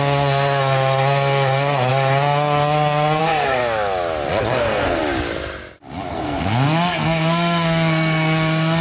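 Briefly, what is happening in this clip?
Home-assembled two-stroke chainsaw cutting through a freshly felled teak log, running at high revs under load; the engine pitch sags and recovers as the chain bites into the wood.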